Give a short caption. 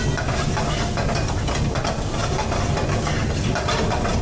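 Chopped tomato being stirred into frying onion-and-spice masala in a pan: sizzling, with a spoon scraping again and again against the pan, over a steady low rumble.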